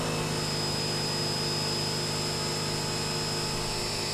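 Sun Joe SPX3000 electric pressure washer running under load with the spray-gun trigger held open through a 0-degree tip: a steady motor-and-pump hum with a high whine that rises in pitch as it spools up and then holds, over the hiss of the water jet.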